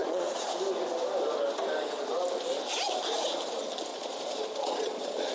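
Recording played back through a small handheld Sony voice recorder's speaker: indistinct background voices and light clatter, with a brief rustling noise about two and a half seconds in.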